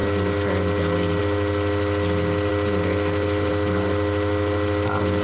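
Loud steady electrical hum: a low drone with several higher steady tones above it, unchanging throughout.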